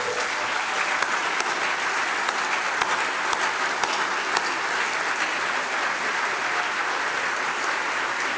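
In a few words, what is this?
applause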